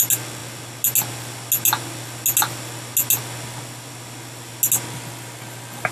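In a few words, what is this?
computer mouse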